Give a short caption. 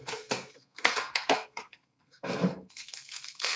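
A cardboard trading-card box and its packs being torn open by hand: irregular bursts of tearing and crinkling, with rustles of cards being handled.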